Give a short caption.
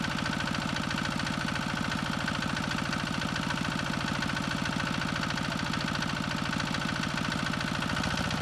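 Kubota two-wheel walking tractor's single-cylinder diesel engine running with a fast, even knock.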